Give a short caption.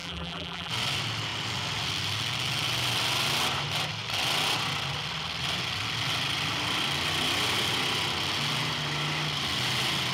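Demolition derby cars' engines running hard and revving, several at once, their pitch rising and falling as the drivers work the throttle.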